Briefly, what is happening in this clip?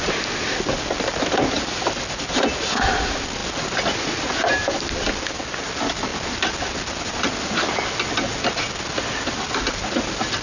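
Sheet-metal radio mounting sleeve being pushed and worked into the plastic dash opening: irregular clicks and knocks, a few with a short metallic ring.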